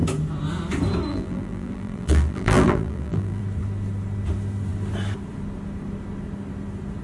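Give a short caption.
Several knocks and clicks of a person handling things and shutting cupboards or doors in a small room, over a steady low hum.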